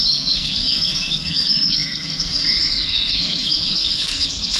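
Small songbirds singing faintly, a continuous run of quick, warbling chirps. Just before the end a rustle of handled tent fabric begins.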